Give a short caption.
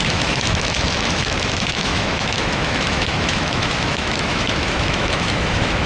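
Forest ground fire burning through dry undergrowth and fallen branches: a steady hiss of flames with many sharp crackles and pops scattered through it.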